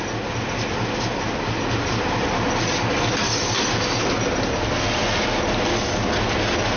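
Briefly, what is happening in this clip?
Diesel locomotive running along the track, heard from its cab: a steady, loud rumble of engine and wheels with clickety-clack of rail joints.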